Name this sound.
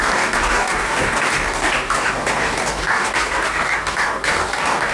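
applause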